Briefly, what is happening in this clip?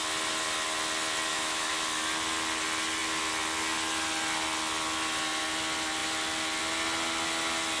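OS FS-30 Surpass single-cylinder four-stroke glow engine, with a newly replaced valve spring, running on a test stand.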